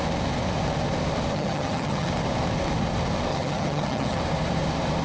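Window air conditioner running on its fan only, a steady whir of moving air with a low hum, the compressor not yet running.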